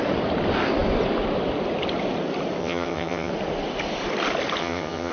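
River water rushing and swirling past, a steady noise that eases a little after a few seconds, with some wind on the microphone.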